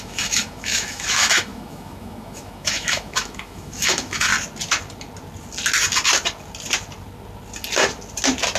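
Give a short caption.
Hands handling long latex twisting balloons and pink material: irregular rustling and rubbing clicks in bursts.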